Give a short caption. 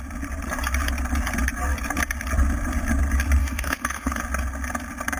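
Wind buffeting the microphone of a camera mounted on a mountain bike, a loud steady low rumble, with the knobby tyres rolling over grass and dirt and the bike clattering and clicking over bumps.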